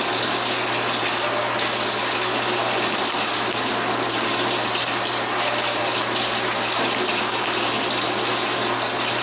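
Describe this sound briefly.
Kitchen tap running a steady stream into the sink, with an African grey parrot bathing in the water.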